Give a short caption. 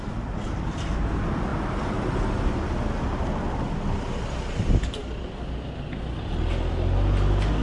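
Street traffic.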